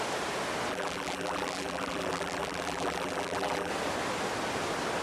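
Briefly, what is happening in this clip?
Steady rushing of flowing water, an even hiss with no change.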